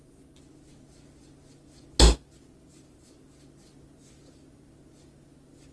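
Metal spoon stirring oily sugar scrub in a ceramic bowl: faint, scattered scraping ticks over a low steady hum, with one short, loud knock about two seconds in.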